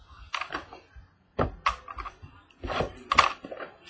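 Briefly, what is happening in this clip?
Small cardboard trading-card mini boxes being handled and set down on a wooden tabletop: a string of separate knocks and thunks.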